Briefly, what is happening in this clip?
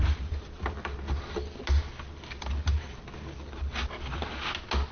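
A humidifier's white plastic base being handled and scrubbed, with low knocks and water splashing.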